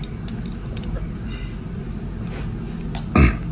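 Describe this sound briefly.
Small glass clinks and ticks as a glass test tube is handled in a plastic test tube rack.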